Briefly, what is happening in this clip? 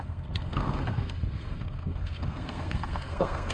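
Low wind rumble on the microphone, with scattered light clicks and knocks.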